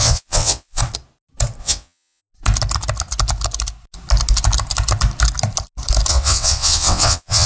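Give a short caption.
Fast typing on a computer keyboard, the keys clicking in quick runs separated by short pauses.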